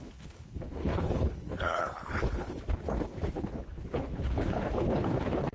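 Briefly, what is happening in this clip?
Strong wind gusting and buffeting the microphone in a dust storm, a rough, uneven rumble that swells and drops.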